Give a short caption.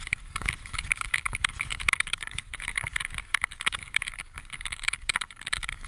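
Mountain bike descending a rough, rocky forest trail, heard from a handlebar-mounted camera: continuous irregular rattling and clattering of the bike over rocks and roots, over a low rumble of wind on the microphone.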